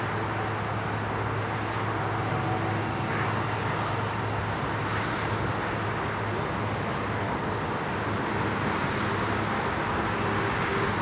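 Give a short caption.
Steady low engine hum and rumble of airport ground noise, with an aircraft tug towing an Airbus A330 on the taxiway, at an even level throughout.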